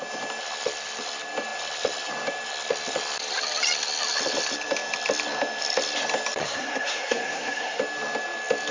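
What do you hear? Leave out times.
Horizontal mortising machine cutting into a red hardwood beam: a steady motor whine with a dense, irregular crackle of the bit chewing wood and throwing chips.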